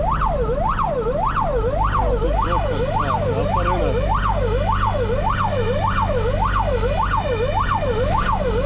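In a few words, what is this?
siren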